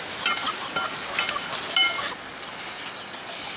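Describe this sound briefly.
A metal spoon stirs greens in a metal wok over a wood fire, with a soft sizzle and three ringing clinks of spoon on pan.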